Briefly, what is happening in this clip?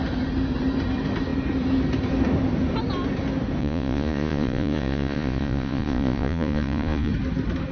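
Freight train's covered hopper cars rolling past a grade crossing: a steady, unbroken rumble of steel wheels on the rails, with a constant low tone running through it.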